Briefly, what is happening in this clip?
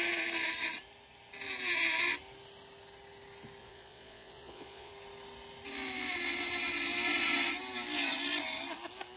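Dremel rotary tool with a cut-off wheel cutting steel: a steady high motor whine, with a loud harsh grinding hiss in bursts each time the wheel bites.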